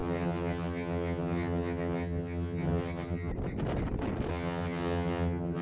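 Wind buffeting the microphone: a loud, dense rumble with no break. Faint regular ticks and a thin steady tone sit under it in the first half.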